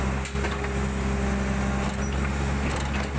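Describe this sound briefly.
Hydraulic excavator's diesel engine running steadily while the boom and bucket dig mud out of a ditch, heard from the operator's cab. A higher tone comes and goes over the engine note, with a few brief knocks.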